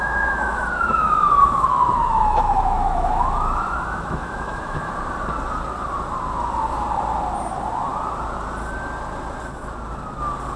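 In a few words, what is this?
siren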